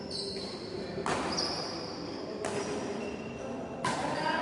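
Shuttlecock struck back and forth by badminton rackets in a doubles rally: four sharp hits roughly a second and a quarter apart, the loudest a little over a second in.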